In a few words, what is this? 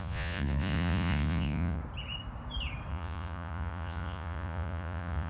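spray can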